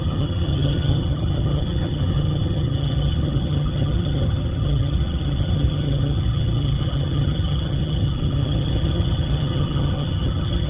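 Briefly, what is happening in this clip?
Dirt bike engine running steadily while riding along a gravel road, with a heavy low rumble underneath.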